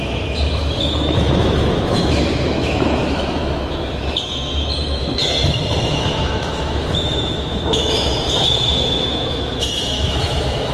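Indoor futsal game: sneakers squeaking on the court floor and the ball being kicked, with a sharp kick about four seconds in, echoing in a large hall.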